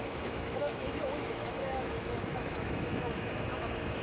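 Steady drone of a boat's engine with wind noise, heard on board while the vessel is moving over the water.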